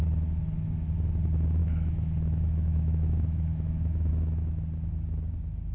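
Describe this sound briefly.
Cessna 172M's four-cylinder Lycoming engine and propeller droning steadily at high power, heard inside the cabin during a takeoff.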